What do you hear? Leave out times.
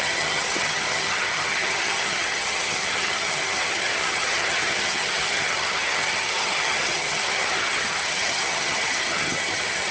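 Twin jet engines of a Boeing 777 climbing away after takeoff at high thrust: a loud, steady roar with a faint high whine running through it.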